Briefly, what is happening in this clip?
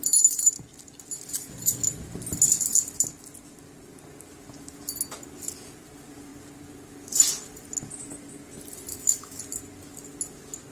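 Dogs play-wrestling.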